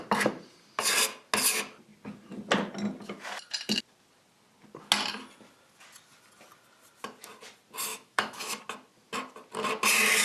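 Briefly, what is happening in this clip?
Hand scraper drawn along a solid teak table leg in short repeated strokes, scraping off the old finish.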